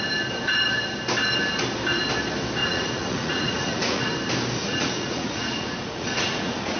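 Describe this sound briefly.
Passenger train pulling into the platform behind a diesel locomotive, its wheels rumbling on the rails.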